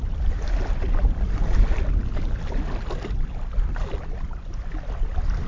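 Strong gusting wind buffeting the microphone in an uneven low rumble, with small wind-driven waves lapping at the shoreline.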